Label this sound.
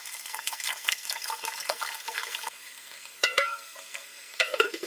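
pouring water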